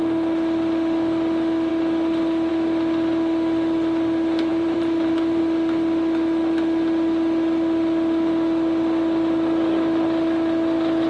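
1984 Delta RC51 20-inch four-knife three-phase thickness planer running, its motor and cutterhead giving a loud, steady hum with one strong constant tone.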